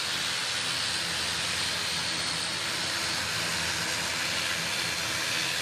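ATR 42-600 twin-turboprop airliner taxiing with both engines running, a loud, even engine and propeller noise with a steady low hum beneath a broad hiss.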